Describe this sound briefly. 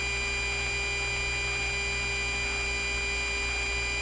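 Steady electrical hum with several constant thin tones on the cockpit audio feed during a jet's approach.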